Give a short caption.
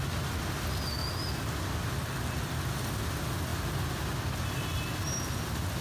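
Steady wash of motorbike and car traffic on a rain-soaked road, with rain falling: tyres hiss through standing water over a continuous low rumble of engines.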